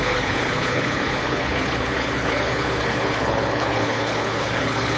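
Motorcycle engine running at a steady cruising speed, with wind and road noise rushing over the bike.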